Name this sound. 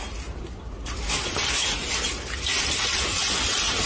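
chain-link fence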